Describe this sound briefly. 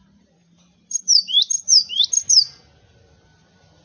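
Cinereous tit (gelatik batu) singing two bursts of quick, sharp, high notes, each note dropping steeply in pitch.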